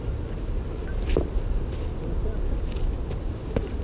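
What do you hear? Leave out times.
Sharp knocks of a cricket ball in the nets.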